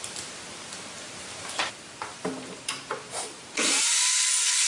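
Light clicks and taps of a marker and steel square on OSB board, then, about three and a half seconds in, a Parkside sliding miter saw starts suddenly, loud, with a high whine, cutting a strip of OSB board.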